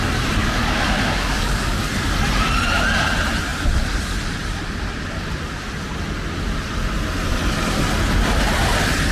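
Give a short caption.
Road traffic on a wet city street.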